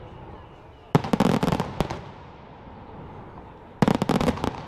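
Aerial firework shells bursting in two rapid volleys of sharp bangs, the first about a second in and the second about four seconds in, with a steady background noise between.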